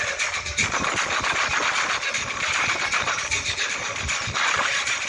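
A man imitating a motor vehicle's engine with his mouth and cupped hands into a microphone, heard loud through a stage PA as a continuous, pulsing engine noise.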